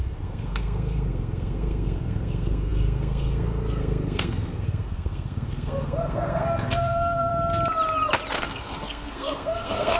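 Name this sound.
rooster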